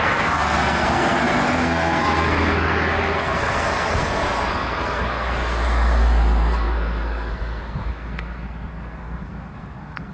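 Road traffic passing close by: a van drives past about six seconds in, its engine and tyres swelling deep and loud and then fading. Another loud rushing pass comes in the first two seconds.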